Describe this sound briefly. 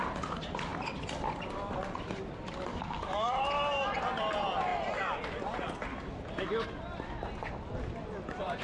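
Sharp pocks of pickleball paddles hitting a plastic ball in a rally, with more pops from neighbouring courts throughout.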